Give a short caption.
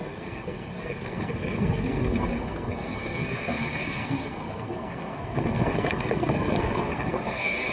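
Scuba regulator breathing underwater, heard through a camera's waterproof housing.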